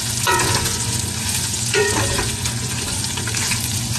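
Diced pork belly, garlic and onion sizzling in hot rendered pork fat in a stainless steel pan, stirred with a wooden spatula. The spatula knocks against the pan twice, about half a second and two seconds in, the pan ringing briefly each time.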